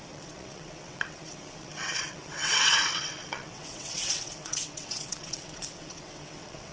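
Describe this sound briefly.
Thin clear plastic bag crinkling in short crackles as gloved hands unfold it and smooth it flat on a granite countertop.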